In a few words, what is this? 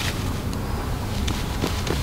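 footsteps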